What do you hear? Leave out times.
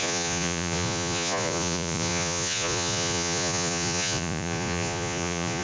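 Pork pieces frying in oil in a metal pot, just coated with a fish-sauce and caramel seasoning, under a steady sizzle.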